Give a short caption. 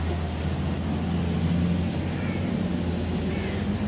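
Heavy fire engines driving past one after another, their engines running, with the low engine sound swelling and changing as each truck comes by.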